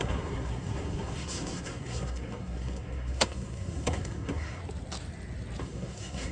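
Steady low hum of passing traffic, with one sharp knock about three and a half seconds in and a few lighter knocks after it, as a cleaver strikes a large fish on a wooden chopping block.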